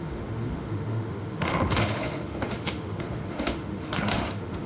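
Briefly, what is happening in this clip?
Jewellery and its packaging being handled during an unboxing: a few sharp metallic clicks and clinks.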